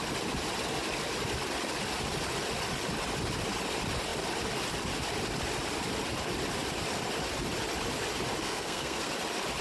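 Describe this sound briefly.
Waterfall spilling and spraying down a steep rock face: a steady rush of falling, splashing water.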